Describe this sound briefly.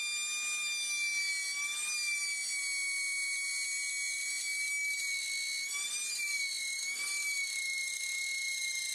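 High, steady whine of handheld electric power tools working wood.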